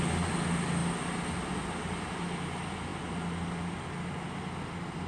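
East Midlands Railway Class 222 Meridian diesel-electric multiple unit moving away up the line. Its low diesel engine hum, with a steady droning tone, fades gradually as it recedes.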